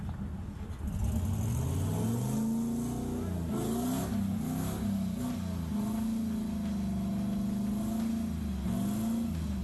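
Ford Bronco II engine revving under load on a slippery rock climb. The revs jump up about half a second in, then rise and fall several times in throttle blips, holding steady for a while in the middle.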